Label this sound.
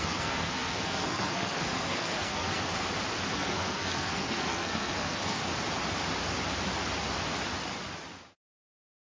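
weir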